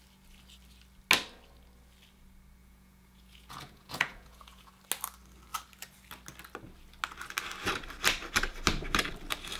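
A knife prying open and scraping inside an akoya pearl oyster's shell on a wooden cutting board: a dense run of quick clicks and scrapes over the last few seconds. Before it come one sharp click about half a second in and a few scattered clicks.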